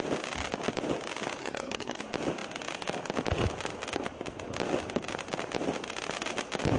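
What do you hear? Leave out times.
A 36-shot, 0.8-inch-calibre consumer firework cake firing in continuous sequence.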